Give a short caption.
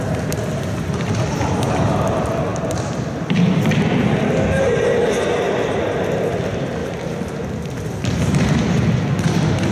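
Indistinct voices of players calling out in a large sports hall, with the thuds of a futsal ball being kicked and bouncing on the wooden floor.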